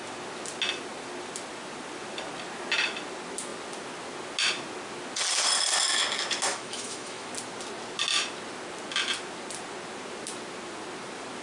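Jelly beans clicking against a bowl and a glass tray as they are scooped up and set down by hand: scattered single clicks, with a longer rattle of beans about five and a half seconds in.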